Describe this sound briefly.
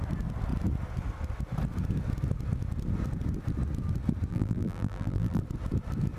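Riding a 2008 Bajaj Platino 100 motorcycle, its small single-cylinder four-stroke engine running under a steady rush of wind on the microphone.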